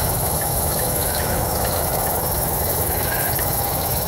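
Lakeside outdoor ambience: insects chirring steadily in a high, even band over a low rumble.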